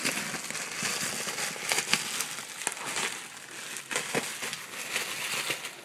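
Packaging crinkling and crackling as it is handled and unwrapped from a framed print, with many small clicks and rustles.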